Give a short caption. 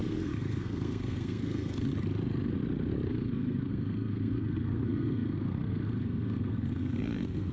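Trail motorcycle engine running steadily, without big revs.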